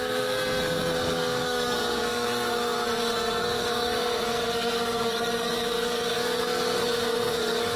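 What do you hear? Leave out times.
Blade 200QX quadcopter's brushless motors and propellers humming steadily in flight, heard close up from a camera mounted on its frame.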